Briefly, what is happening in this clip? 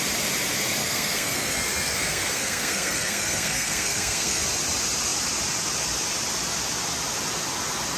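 Waterfall rushing: a steady, even roar of falling and churning river water with no breaks.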